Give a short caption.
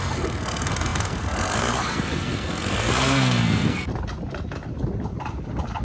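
A vehicle engine running amid dense rumbling noise.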